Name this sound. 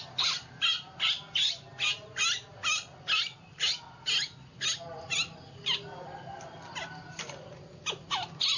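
monkey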